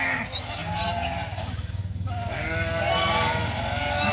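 A herd of goats bleating, many calls overlapping continuously over a steady low rumble.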